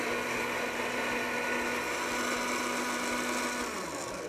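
Electric countertop blender running at high speed, grinding a wet spice paste. Near the end it is switched off, and the motor's pitch falls as it winds down.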